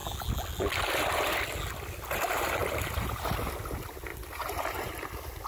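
Shallow water splashing as a person wades through it in a few strides, with wind rumbling on the microphone.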